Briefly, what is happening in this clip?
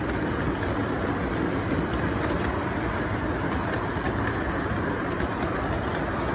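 Model freight train rolling past on its track: a steady rumble from the wheels and motor, with light irregular clicking.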